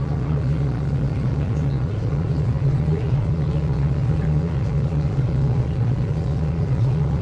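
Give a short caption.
Aquarium pump running with a steady low hum, with water moving through the tank.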